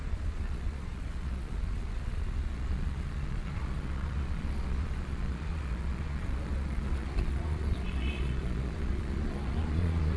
Lotus Pond, Kaohsiung - Standing beside the pool
Sound water-skiing facilities, Birdsong, The sound of water, Traffic Sound
Zuoying District, 新庄仔路2號, 15 May 2014